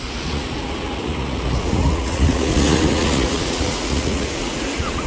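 Small sea waves washing and breaking on a sandy shore, with wind rumbling on the microphone. The sound starts just after a cut and then runs steadily.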